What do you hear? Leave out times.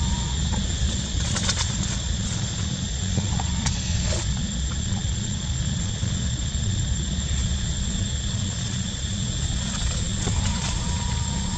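A steady, high-pitched insect chorus drones on without a break.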